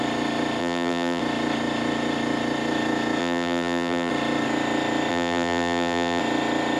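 Air compressor motor running with a steady hum while air is fed through the hose into a freshly mounted motorcycle tyre to inflate it and seat it.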